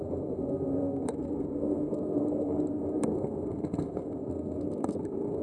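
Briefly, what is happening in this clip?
A vehicle drives down a dirt road with a steady engine drone and tyre noise, plus scattered sharp clicks and rattles from stones and loose parts.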